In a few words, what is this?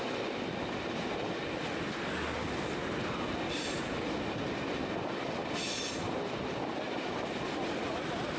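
steam train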